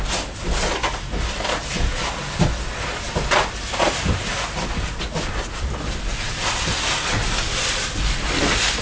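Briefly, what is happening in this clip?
Scattered light knocks and clicks of things being handled.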